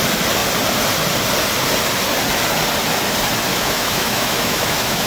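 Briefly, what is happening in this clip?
Small waterfall in a rocky stream pouring and splashing into a pool: a steady, even rush of falling water.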